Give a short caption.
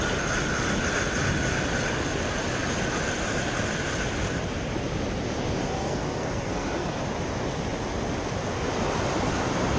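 Ocean surf breaking and washing over rocky shoreline, a steady rush, with wind buffeting the microphone.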